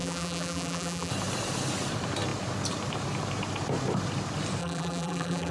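Mabo tofu simmering in a frying pan after water was added: steady bubbling with small crackling pops, and two louder pops close together about four seconds in.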